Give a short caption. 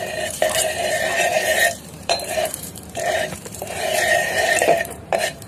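A metal spoon stirring and scraping around a stainless steel pot, stirring turmeric into hot oil. The pot rings under the spoon, with sharp clinks.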